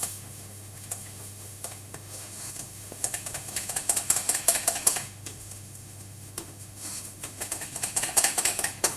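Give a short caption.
Metal balloon whisk beating and scraping around a glass bowl, working flour and cocoa into a génoise batter.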